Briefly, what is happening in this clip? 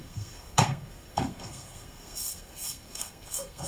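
Handling galash (phyllo) sheets in a baking dish while greasing them with ghee: scattered light knocks, clinks and rustles.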